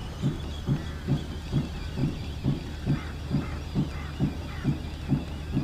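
Fixed-spool reel on a feeder rod being wound in steadily, a soft rhythmic churn repeating about two and a half times a second.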